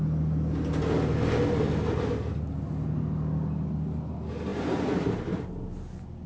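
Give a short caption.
A heavy homemade steel CNC router being slid and turned by hand on a tabletop: its steel C-channel base scrapes and rumbles across the surface in several pushes.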